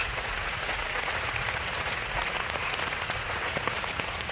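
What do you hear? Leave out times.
Steady rain falling, with many sharp drop hits ticking on the umbrella overhead.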